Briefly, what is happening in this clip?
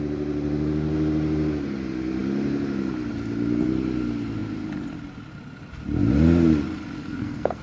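Jeep Gladiator's engine revving in repeated rising and falling swells as it crawls over a rutted dirt trail.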